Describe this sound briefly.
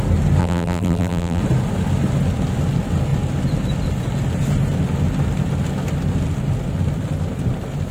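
Inside the cabin of a Toyota Wigo hatchback driving through heavy rain: a steady low rumble of engine and tyres on the wet road, with rain on the car body.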